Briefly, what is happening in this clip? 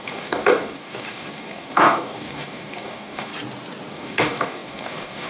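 Spatula stirring chicken pieces in curry sauce in a nonstick frying pan: a few short scrapes and knocks against the pan.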